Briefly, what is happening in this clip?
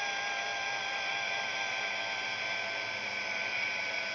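Zipline trolley pulleys running along the steel cable: a high, whining, several-toned hum that slowly falls in pitch, over a steady rushing noise.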